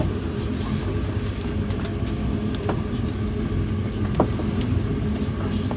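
Steady low hum of a crowded stone room, with a few faint clicks and knocks.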